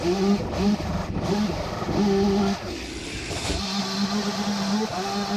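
Two-stroke chainsaw running at high revs in long bursts while cutting into deck timbers, the engine note sagging and recovering under load. It drops back briefly about two and a half seconds in before revving up again.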